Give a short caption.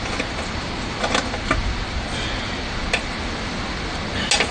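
Scattered light clicks and taps of hands handling wires and small parts in an engine bay.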